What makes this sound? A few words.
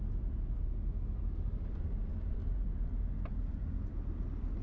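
car interior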